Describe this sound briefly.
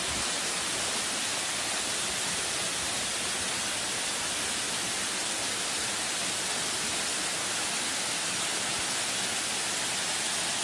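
Waterfall.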